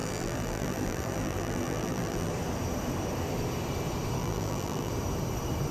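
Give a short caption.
Jet airliner turbine noise: a loud, steady rush with thin, high, steady whining tones over it.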